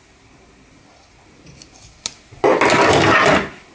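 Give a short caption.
Hands handling folding knives.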